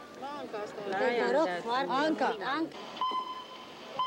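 Several high-pitched children's voices talking over one another in a gym hall, their pitch swooping up and down. About three seconds in they give way to a steady high held tone.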